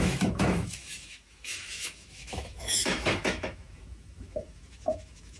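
Rubbing and clattering as a stick blender is handled and stood in a plastic pitcher of soap oils beside a mesh strainer, then a few short light knocks near the end. The blender is not switched on.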